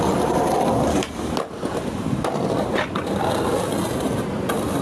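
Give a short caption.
Skateboard wheels rolling over rough street pavement and stone mosaic sidewalk, a steady rolling rumble with several sharp clacks spread through it.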